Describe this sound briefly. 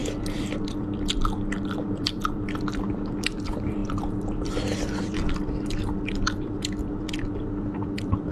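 Close-up eating of sea snails in chili oil: wet sucking and chewing.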